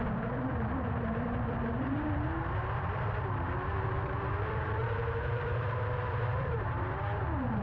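Kart cross buggy's engine running hard on a dirt track, heard from on board: the revs drop at the start, hold low for about two seconds, climb and hold, then fall sharply near the end and pick up again as the driver lifts off and gets back on the throttle. A constant low rumble runs underneath.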